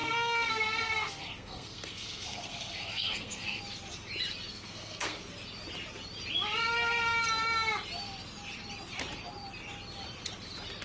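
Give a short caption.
Flock of pigeons fluttering and flapping their wings as they crowd a hand to feed.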